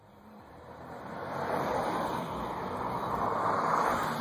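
A sharp click right at the start, then a vehicle's rushing road noise that builds for about three seconds and eases off near the end.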